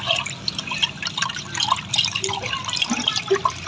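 A hand swishing and stirring milky liquid in a glass bowl, with irregular small splashes and drips. The liquid is water, sugar, salt, milk and egg being mixed together before flour goes in for paratha dough.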